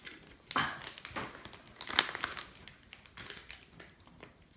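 Small plastic spoon scraping and clicking against a thin plastic candy-kit tray as a sticky, gluey candy mix is stirred, in scattered short strokes.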